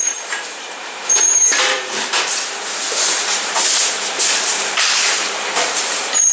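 Food-counter kitchen noise as burrito wraps are assembled: rustling and clatter of tortillas and serving utensils, with irregular short hissing bursts.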